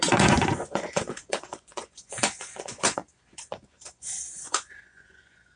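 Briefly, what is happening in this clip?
Cardboard toy packaging being opened and the figure pulled free of its insert: irregular rustling, scraping, small clicks and knocks.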